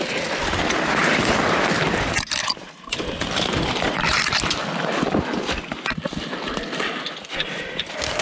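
Footsteps crunching through dry fallen leaves, with brush and branches swishing against clothing, and a few sharp cracks.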